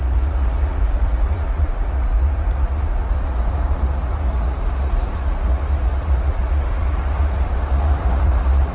all the mornings of the ... - jan 29 2013 tue